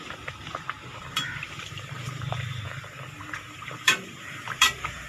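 Samosa sizzling as it deep-fries in hot ghee, the oil bubbling steadily. Scattered light clicks of a utensil against the pan, with two sharp louder knocks a little past the middle.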